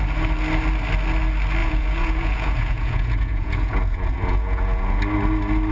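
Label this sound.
car engine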